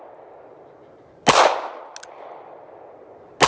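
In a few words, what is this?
revolver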